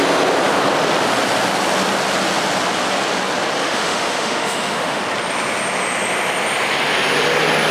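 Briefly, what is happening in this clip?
Road traffic with heavy lorries and a van driving past close by one after another, their engine and tyre noise swelling and fading with each pass.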